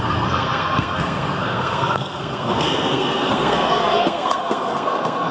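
Several futsal balls being kicked and bouncing on a wooden court in a large sports hall, many short knocks overlapping, with children's voices chattering throughout.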